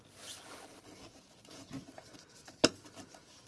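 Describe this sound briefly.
Small metal pick scraping and prying at the plastic quick-connect clip of a fuel line on a fuel pump module.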